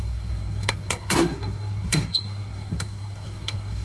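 Knocks and clatters from a tabletop wet grinder's steel drum and stone rollers being handled as rice batter is taken out. About six sharp knocks, irregularly spaced, over a steady low hum.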